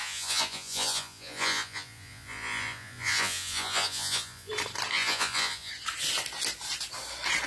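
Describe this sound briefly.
Pages of a thick glossy photobook being turned one after another.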